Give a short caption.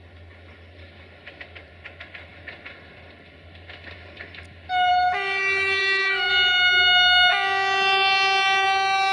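Romanian CFR class 64 diesel-electric locomotive approaching with a low engine hum.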